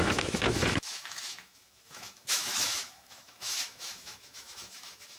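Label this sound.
sand scooping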